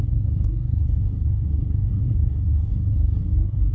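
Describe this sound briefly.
A parked semi truck's diesel engine idling: a loud, steady low drone heard inside the cab.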